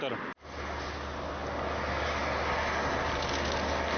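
Highway traffic noise: a steady rush of car tyres and engine over a low rumble, slowly growing louder as a car approaches.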